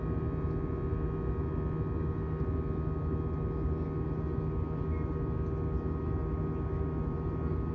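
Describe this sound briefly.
Airbus A320 jet engines and airflow heard from inside the passenger cabin in flight: a loud, steady drone with several steady hum tones.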